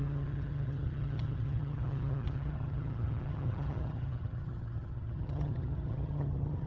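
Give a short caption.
Steady road traffic noise: motor vehicles running.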